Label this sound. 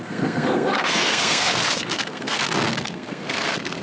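wind noise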